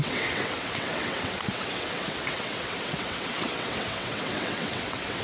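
Steady rain falling, an even hiss, with a few separate drops ticking.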